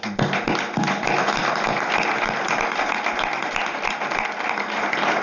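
Audience applauding. One person's loud, evenly paced claps, about three a second, stand out over the crowd's clapping. It starts about half a second in and is thinning near the end.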